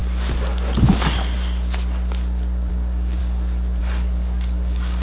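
A steady low hum, with a soft thump about a second in and a few light footsteps.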